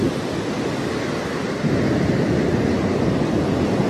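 Wind rushing over the microphone with the wash of surf behind it: a steady noise that gets a little louder about one and a half seconds in.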